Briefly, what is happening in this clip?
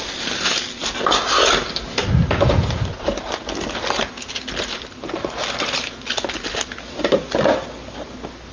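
Foil card-pack wrappers crinkling and rustling as packs are pulled out of a cardboard hobby box and stacked, with irregular knocks and clacks from the box and packs being handled.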